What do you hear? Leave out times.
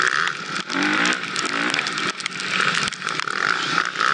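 Four-stroke single-cylinder dirt bike engine revving up and down as the bike is ridden over rough ground, with frequent rattles and knocks from the bike.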